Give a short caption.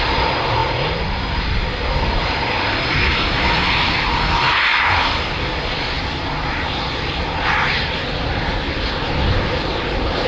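Eurofighter Typhoon's twin EJ200 jet engines running at taxi power: a steady rush with a thin high turbine whine.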